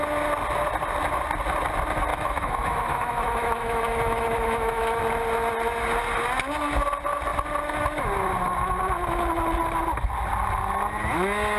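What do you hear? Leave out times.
An RC Miss Geico racing catamaran under way, heard from a camera mounted on the boat.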